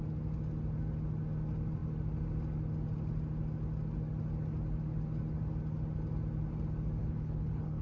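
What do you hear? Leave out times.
Peterbilt 379 semi truck cruising at highway speed, heard from inside the cab, pulling a loaded hopper trailer: a steady diesel engine drone over road rumble.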